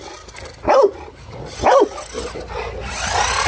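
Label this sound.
dog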